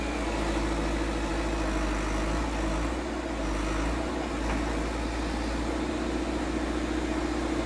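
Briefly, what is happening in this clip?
A 1997 JCB 217 backhoe loader's diesel engine running steadily at idle.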